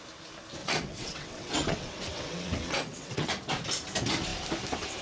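A series of irregular sharp clicks and knocks, roughly one every half second to a second, over a low rumble, inside a funicular car's cab.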